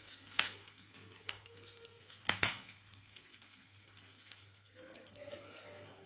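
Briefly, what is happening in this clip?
Curry leaves spluttering in hot coconut oil on a tawa: a burst of sizzling as they hit the oil.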